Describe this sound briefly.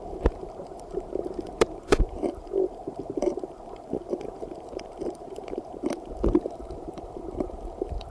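Muffled underwater sound from a camera held under water: a steady dull wash of water noise.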